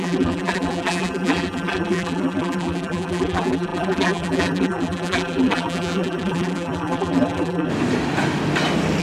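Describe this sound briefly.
Heavily loaded freight cars of a long Kansas City Southern train rolling past, steel wheels clacking over the rail joints with scattered metallic clanks and knocks.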